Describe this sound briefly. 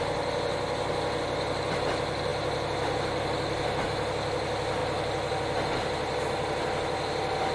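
Cabin sound of a JR Hokkaido KiHa 40 diesel railcar under way: steady drone of its diesel engine and wheels on the rails.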